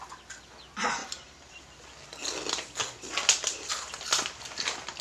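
Crunching and rustling as a spicy Oishi snack is eaten out of its plastic packet: one sharper sound about a second in, then a quick run of short crunches through the second half.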